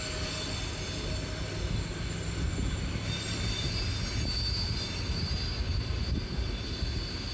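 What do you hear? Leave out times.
Passenger train hauled by a ChS7 electric locomotive passing close by: a loud rumble of wheels on rails with repeated knocks over the rail joints and a thin high-pitched ringing.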